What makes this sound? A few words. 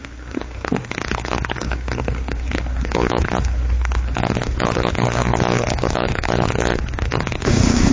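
tape static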